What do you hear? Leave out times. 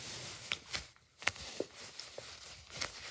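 Hands handling soft foam squishy toys on a fabric bedcover: soft rustling and brushing with scattered light taps and clicks.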